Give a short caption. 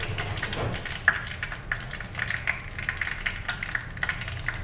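Breaded potato cutlets frying in oil on a low flame.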